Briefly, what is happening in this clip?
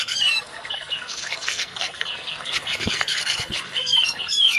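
Bird-lure recording of grey-cheeked bulbuls (cucak jenggot): a dense run of rapid, overlapping chirps and harsh chattering calls that never pauses, over a steady trickle of running water.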